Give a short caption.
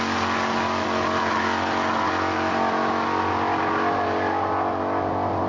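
V8 drag-car engines at full throttle on quarter-mile passes, including a V8-swapped Datsun Bluebird.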